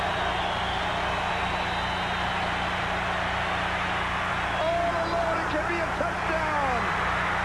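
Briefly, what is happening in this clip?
Stadium crowd noise from a football broadcast: a steady wash of crowd sound.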